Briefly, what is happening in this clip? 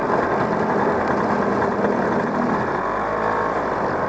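1969 Polaris Mustang snowmobile's JLO 372 two-stroke engine running under way, its pitch rising and falling a few times as the throttle is worked.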